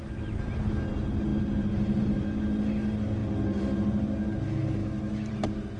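Car engine running steadily, with a single sharp click a little before the end.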